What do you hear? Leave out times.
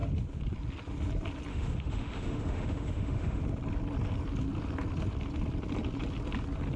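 Mountain bike ridden along dirt singletrack: wind rushing over the microphone and a low rumble of riding, with frequent small clicks and rattles from the bike over bumps.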